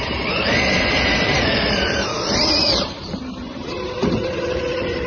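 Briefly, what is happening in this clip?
Traxxas TRX-4 RC crawler's electric motor and geared drivetrain whining as it climbs through snow.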